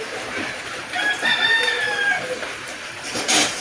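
A rooster crowing once, faintly, about a second in, one drawn-out call lasting just over a second. A sharp knock near the end.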